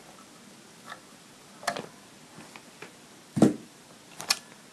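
A handful of separate small clicks and taps from a screwdriver and clamp tool working standoff screws off a motherboard, the loudest a knock about three and a half seconds in.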